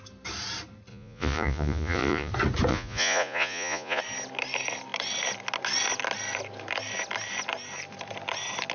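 A cordless drill-driver runs briefly at the start, undoing a screw on an electric unicycle's battery cover. Then comes handling noise and a long run of quick clicks and rattles as the plastic cover and shell are worked loose by hand.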